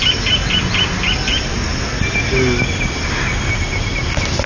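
Insects chirping: a high pulsing chirp repeating about four times a second, giving way to a steady high trill, with two sharp clicks near the end.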